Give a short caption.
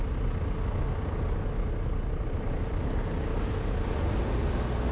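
Jeep driving along a road.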